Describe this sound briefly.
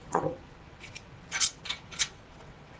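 Thumb screws being threaded by hand into a graphics card's mounting bracket in a PC case: light, irregular clicks and ticks.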